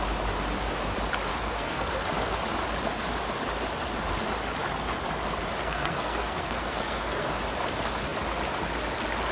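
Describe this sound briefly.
Small river running steadily over shallow rapids: an even rush of flowing water.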